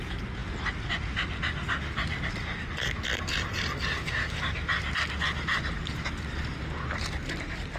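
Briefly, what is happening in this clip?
Pembroke Welsh corgi puppies panting while they play.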